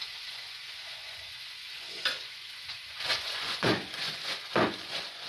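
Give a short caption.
Sausages sizzling in a frying pan, with metal tongs clicking and clinking against the pan as they are turned.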